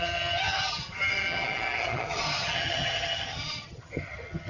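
Baby goats bleating: a long bleat that ends about a second in, a second one soon after, then fainter bleats.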